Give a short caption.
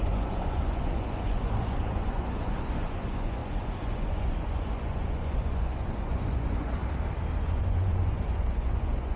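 Steady street traffic on a wet city avenue: vehicles running and passing, with a low rumble and the hiss of tyres on rain-wet pavement.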